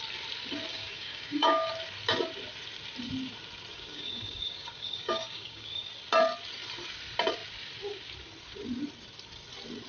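Wooden spatula stirring beef in a thick masala in a coated pot, knocking against the pot about five times over a light, steady sizzle of frying.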